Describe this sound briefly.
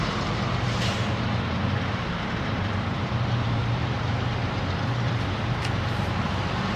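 Freight train rumbling out of view with a steady diesel engine drone.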